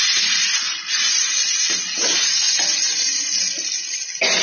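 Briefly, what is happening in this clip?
Ground chilli pickle paste sizzling as it fries in a non-stick pan, the hiss swelling with each turn of a wooden spatula; the paste is being cooked down to drive off its remaining water.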